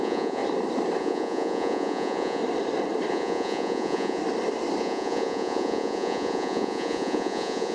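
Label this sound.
subway train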